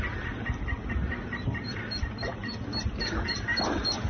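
Ducklings peeping faintly in a quick string of small high peeps, about four a second.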